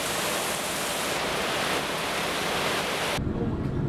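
A loud, steady rushing hiss that cuts off sharply about three-quarters of the way through. It gives way to the low rumble of a train in motion.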